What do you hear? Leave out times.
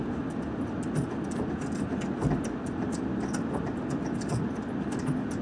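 Light, irregular clicking of a metal tonneau cover rail clamp and its bolt being turned finger tight by hand.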